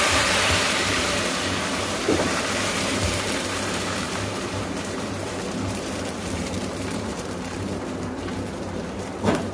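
Appam batter sizzling in a hot, oiled iron appam pan as the pan is swirled. The hiss is loudest at first and slowly dies away, with a couple of light knocks near the end.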